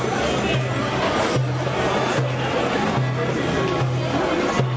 Istanbul, Besşiktaş, dining out
The turkish word KALABALIK is one of the most frequnt ones in use anywhere in Istanbul. It means crowds, accumulation of people, masses, swarming. Here we hear an example of a kalabalık on a thursday night, dining out in Beşiktaş.
23 September 2010